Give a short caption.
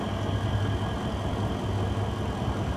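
Beko WM74155LS washing machine moving from tumbling into a spin.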